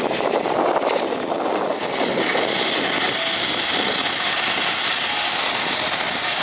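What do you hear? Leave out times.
Cessna Citation Sovereign business jet taxiing at low power, its twin Pratt & Whitney Canada PW306C turbofans giving a steady high-pitched whine over a duller rush.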